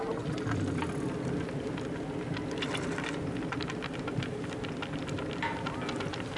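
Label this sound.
outdoor ambience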